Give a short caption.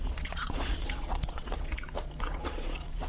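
Close-miked biting and chewing of fresh fruit, a dense run of small wet mouth clicks and smacks throughout, over a steady low hum.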